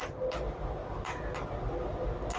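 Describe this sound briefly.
TIG welding arc on stainless steel tube, from a stick welder's TIG function.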